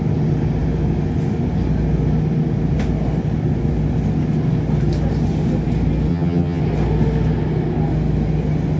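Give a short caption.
Steady hum inside a SEPTA Market–Frankford Line rail car standing at a station platform: the onboard equipment runs with a constant low tone while the train is stopped. A few faint clicks sound over it.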